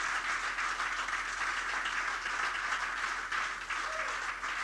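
Audience clapping steadily in applause.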